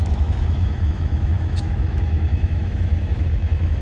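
Steady low rumble of a car's engine and road noise heard from inside the cabin while driving.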